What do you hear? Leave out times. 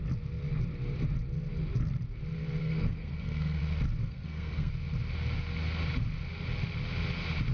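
Racing powerboat's engine running hard at speed, heard on board together with the rush of wind and water.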